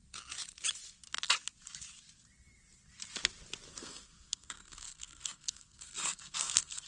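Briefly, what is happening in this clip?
A knife hacking at the base of a young bamboo shoot amid dry bamboo leaves and papery sheaths, which rustle and crackle in a string of short, sharp cracks and scrapes, a few of them louder.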